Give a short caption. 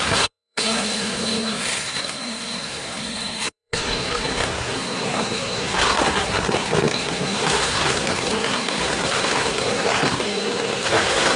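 Upright vacuum cleaner running on carpet with a steady motor whine. Beads, sequins and coins clatter and rattle as they are sucked up, many sharp clicks over the hum.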